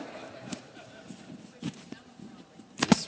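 Rustling and handling noise of a clip-on microphone being fixed back onto clothing, with small clicks and one sharp knock near the end.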